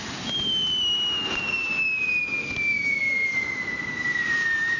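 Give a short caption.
Fireworks on a Catalan fire-dragon: a shower of sparks hissing, with a few sharp cracks.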